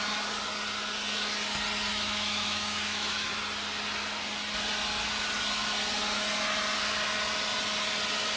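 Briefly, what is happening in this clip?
Handheld leaf blower running steadily with a constant hum under its rushing air.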